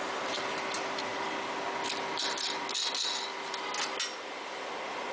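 Steady hum of a running automatic tape-wrapping machine, with a series of light, irregular clicks and taps that bunch together in the middle.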